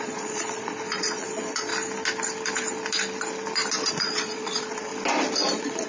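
Steel spoon clinking and scraping against a small steel cup as sugar is spooned out into a cooking pan: many light, quick clinks, with a louder clatter about five seconds in.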